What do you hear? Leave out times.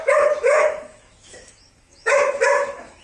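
Pitbull puppies barking in short, high-pitched yaps that come in three bursts.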